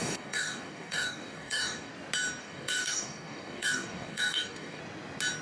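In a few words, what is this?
hammer on anvil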